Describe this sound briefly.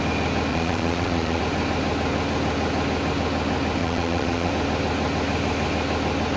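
Diesel engine of a grapple-fitted excavator running steadily at a low, even speed.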